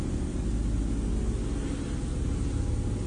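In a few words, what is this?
rumble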